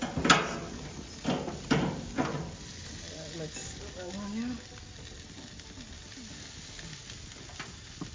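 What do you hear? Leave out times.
Food sizzling steadily in the heat, broken by a few sharp knocks and clatters of cooking utensils.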